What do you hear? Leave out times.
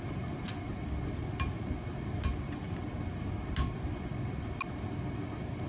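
Wooden spoon clicking against a white ceramic bowl while tossing potato chunks.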